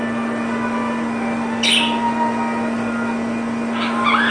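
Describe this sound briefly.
Budgerigars chirping.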